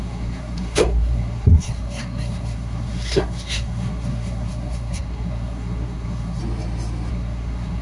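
Straight razor scraping across a bald scalp in a few short strokes, with light ticks as the blade is lifted and set down. A single dull thump about one and a half seconds in, and a steady low hum underneath.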